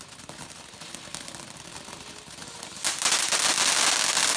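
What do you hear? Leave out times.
Ground firework fountain spraying sparks.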